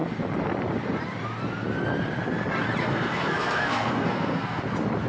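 An emergency vehicle's siren sounding over steady wind and road noise on the microphone: a long rising wail starts about a second in, followed by a run of quick up-and-down sweeps around the middle.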